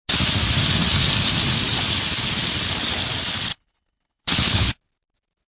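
Compressed air hissing from a tyre-inflating air hose: one long steady blast of about three and a half seconds that cuts off suddenly, then a second short burst of about half a second.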